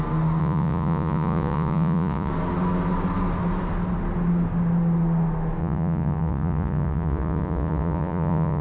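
Corsa GSI's 1.6 16-valve four-cylinder engine running at a steady cruise, heard from inside the cabin, with a hiss of road noise that thins out about halfway through.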